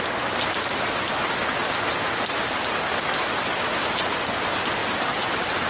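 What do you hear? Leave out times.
Steady heavy rain falling on a metal roof, a constant hiss with scattered sharp ticks of single drops.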